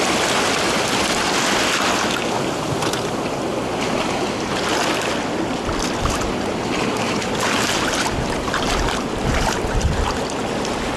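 Small waves washing in and draining back over a shallow, muddy shore: a steady hiss of moving water that surges louder now and then. A few low thumps come in the second half.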